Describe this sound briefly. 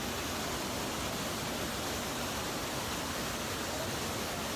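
Waterfall: falling water making a steady, even rush that does not change.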